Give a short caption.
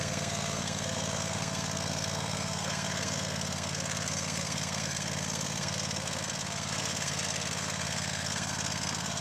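Craftsman riding lawn tractor's engine running at a steady speed as the tractor drives along, with no change in pitch or level.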